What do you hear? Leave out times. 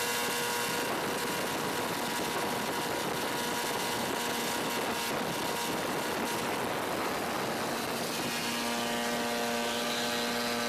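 DLE-222 four-cylinder two-stroke gasoline engine running at high power on a thrust test stand, spinning its propeller. It is very loud and steady throughout.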